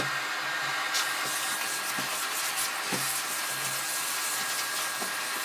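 Canister vacuum cleaner running steadily, its hose being used on sofa upholstery, with a sharp click just after the start and a few soft taps.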